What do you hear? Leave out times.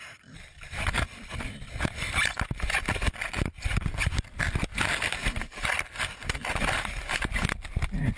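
A pig nosing and mouthing a camera at close range: scraping, rubbing and knocking right on the microphone, with many sharp clicks.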